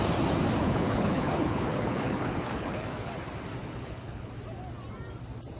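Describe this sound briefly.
Ocean surf.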